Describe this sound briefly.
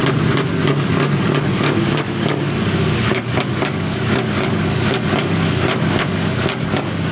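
Heavy truck's diesel engine idling steadily.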